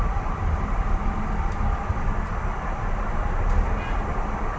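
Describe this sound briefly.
Steady rumble and hum of a tram running along its track, heard from inside the passenger car.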